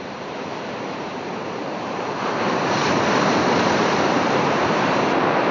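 Ocean waves washing on a shore, fading in from silence and building over a few seconds to a steady wash, dropping a little near the end.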